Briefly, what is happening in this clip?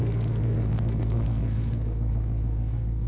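1998 Jeep Grand Cherokee ZJ's Magnum V8, bored out to 5.3 litres, idling steadily and loud through long-tube headers, a test pipe in place of the catalytic converter and a Flowmaster Super 44 muffler, with the exhaust cutout closed.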